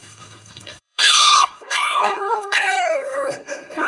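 Pug howling in loud, drawn-out yowls that slide down in pitch, starting about a second in. Before that there is only faint background noise.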